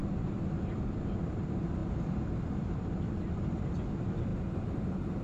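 Steady cabin noise inside a Boeing 747-400 climbing at about 590 km/h: a deep, even rumble of the engines at climb power and air rushing past the fuselage.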